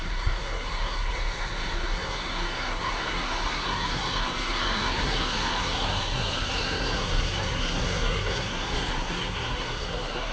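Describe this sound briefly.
Large farm tractor's diesel engine running steadily under load while pulling a land leveller through soil, with a faint higher whine that slowly rises and falls.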